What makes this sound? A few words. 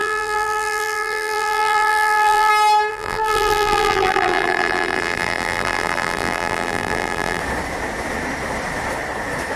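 train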